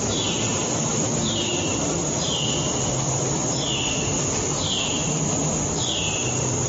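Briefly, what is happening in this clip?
Insects chirping steadily.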